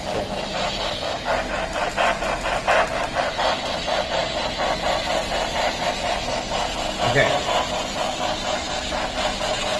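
Handheld spirit box sweeping rapidly through radio stations: continuous choppy static cut into quick short bursts, with brief snatches of broadcast sound.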